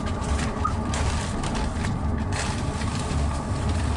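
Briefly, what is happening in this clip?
Moving passenger train heard from inside the carriage: a steady low rumble of the wheels running on the track.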